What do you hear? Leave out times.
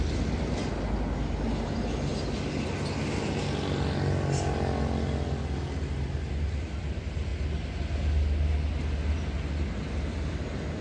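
Diesel engine of a Mercedes-Benz truck idling with a steady low hum.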